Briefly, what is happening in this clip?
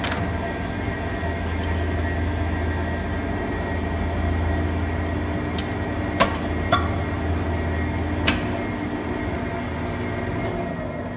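Hafco TM-26120G centre lathe running steadily while a centre drill in the tailstock drill chuck cuts a centre hole in the steel end of a hydraulic cylinder barrel.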